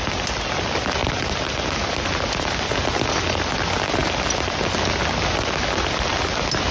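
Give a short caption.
Heavy rain falling steadily, with many individual drops striking close by as sharp ticks over the constant hiss.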